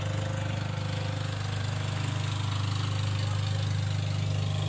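An engine running steadily at idle, a low, even throb with a rapid regular pulse.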